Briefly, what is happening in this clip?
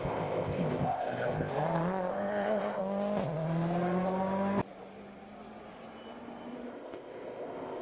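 Ford Focus WRC rally car's turbocharged four-cylinder engine at full throttle close by, its pitch climbing and dropping with gear changes.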